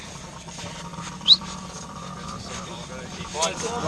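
Dirt bike engines idling in the background, a steady low hum, with one short high rising squeak about one and a half seconds in.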